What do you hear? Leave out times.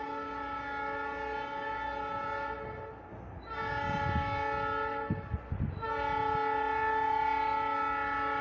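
Train horn sounding four blasts, the third shorter than the others, each a chord of several steady tones.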